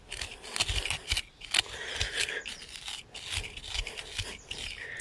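Knife cutting and scraping into lawn turf and soil in a run of short, irregular strokes.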